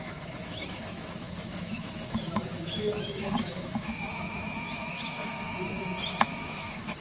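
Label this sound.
insects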